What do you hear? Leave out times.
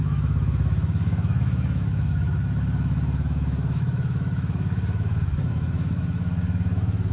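Honda motorcycle engine idling steadily, a low, even pulsing with no revving.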